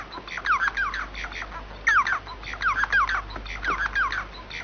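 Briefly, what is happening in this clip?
Bengalese finch (society finch) calling in runs of short, sharp chattering notes that repeat in clusters.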